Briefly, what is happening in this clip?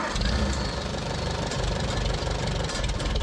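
Old tractor engine being started: the starter cranks briefly.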